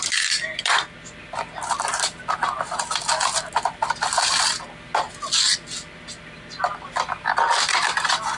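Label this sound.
box opening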